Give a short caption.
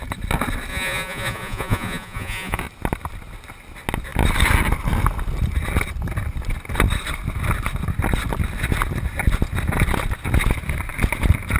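Wind buffeting the microphone of a body-worn action camera, a rumbling noise with many scattered knocks and crackles from handling and walking on sand.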